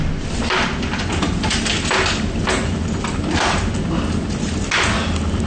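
A series of about seven sharp knocks at uneven intervals, each with a short ring-out. The first one is the loudest.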